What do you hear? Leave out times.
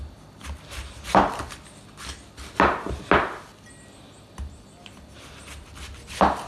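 Large cleaver chopping down through watermelon rind into a plastic cutting board.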